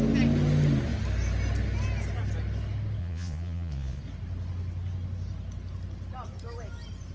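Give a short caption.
An SUV driving past.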